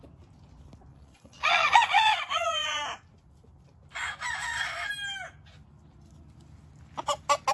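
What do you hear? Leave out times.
Gamefowl roosters crowing.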